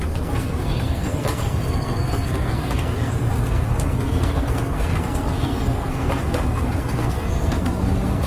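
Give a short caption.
Short bird chirps over a steady background hiss with many scattered sharp ticks.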